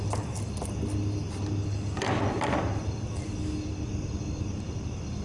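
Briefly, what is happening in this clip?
Chef's knife chopping fresh parsley on a cutting board.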